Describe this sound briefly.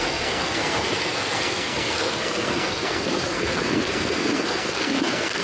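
Mountain stream rushing steadily over rocks.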